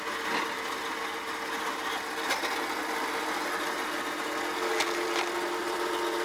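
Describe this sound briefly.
Tractor-driven hydraulic log splitter running steadily. Its drone shifts in pitch several times as the ram pushes a log through a multi-blade splitting grid, with a few sharp cracks of splitting wood.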